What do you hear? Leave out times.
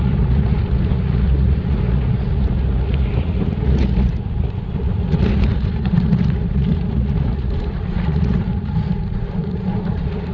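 Gravel bike rolling over a rough, rocky two-track: tyres crunching on gravel and stones, the bike rattling and knocking over bumps, with a steady hum and wind rumbling on the microphone.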